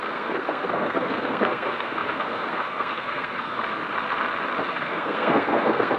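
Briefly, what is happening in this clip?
Wind rushing over the microphone of a camera on a moving bicycle, mixed with tyre noise from the dirt and gravel track.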